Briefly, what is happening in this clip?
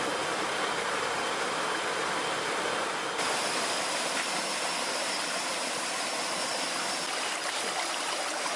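Small rocky forest stream flowing and splashing over stones, a steady wash of water noise.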